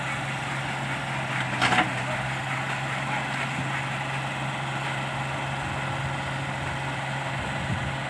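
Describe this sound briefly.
An engine idling steadily.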